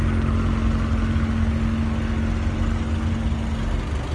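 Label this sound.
boat engine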